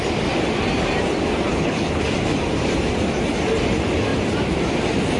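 Vintage New York City subway car running on the track, heard from inside the car: a loud, steady rumble of wheels and car body with no letup.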